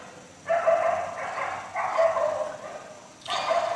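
A dog vocalising twice, about a second apart, each call drawn out at a steady high pitch.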